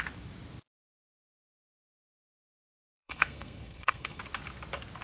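Typing on a computer keyboard: a single key click just after the start, then a quick run of key presses from a little after three seconds in, with dead silence between.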